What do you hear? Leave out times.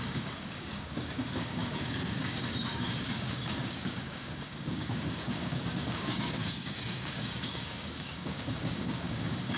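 Freight train of covered hopper cars rolling steadily past, its wheels clacking over the rail joints.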